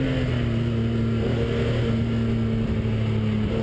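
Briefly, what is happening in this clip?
BMW's engine heard from inside the cabin under hard acceleration.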